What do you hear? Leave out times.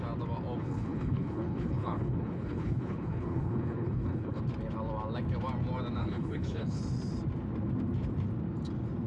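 Steady engine and road noise heard from inside the cabin of a small van while it drives.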